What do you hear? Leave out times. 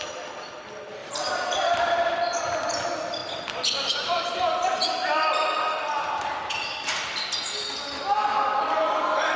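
Basketball being dribbled and bounced on a hardwood gym floor during play, short knocks echoing in a large sports hall, with voices calling out throughout.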